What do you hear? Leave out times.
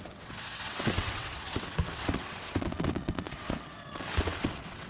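Fireworks display: a dense run of aerial shells bursting, bang after bang over continuous crackling.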